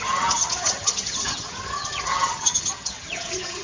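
Short animal chirps and calls that rise and fall in pitch, mixed with light high clicks.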